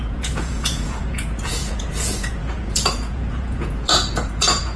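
Metal chopsticks clicking and scraping against a rice bowl while mixing rice, a few scattered clinks with the loudest about four seconds in.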